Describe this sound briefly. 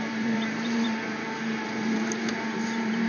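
Chicks peeping in short, high chirps that fall in pitch, in scattered groups, over the steady hum of the incubator's fan.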